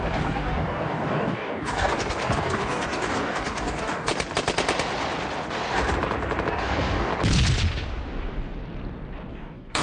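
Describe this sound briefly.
Battle gunfire: rifle shots and machine-gun fire over a steady din.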